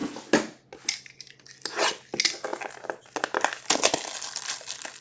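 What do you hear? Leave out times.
Hands unwrapping a boxed trading-card pack.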